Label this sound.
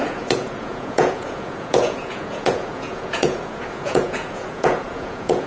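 stamp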